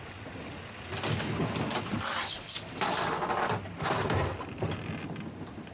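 A run of clattering, rattling noises starting about a second in, in several bursts over about four seconds, then dying away.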